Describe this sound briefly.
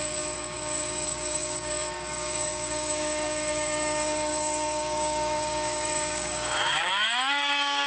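Stepcraft M1000 CNC router running steadily as it mills sheet-goods parts, a constant machine hum with a steady whine.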